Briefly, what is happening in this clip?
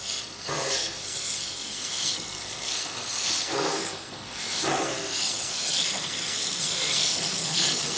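Narrow-gauge D17-class 4-6-4T steam tank locomotive approaching slowly and passing close.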